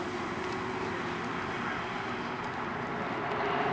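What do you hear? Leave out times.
Street traffic.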